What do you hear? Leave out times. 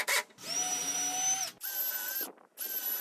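Cordless drill running into pine boards.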